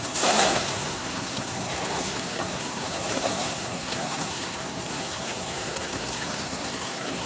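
A thrown cast net hits the river surface with a brief splash about half a second in, followed by the steady flow and trickle of shallow river water.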